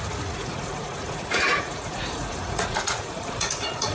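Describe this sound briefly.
Chicken stew sizzling steadily in a metal kadhai on a medium flame.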